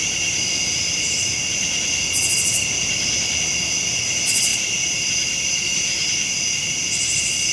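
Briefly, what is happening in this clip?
Night insect chorus of crickets and katydids: a steady, high, unbroken trill.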